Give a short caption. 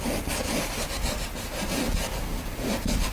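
Paintbrush rubbing and scratching over stretched canvas in short strokes.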